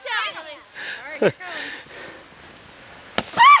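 A sled board scraping over snow and stopping short as it digs in. A single sharp knock comes near the end, and voices call out around it.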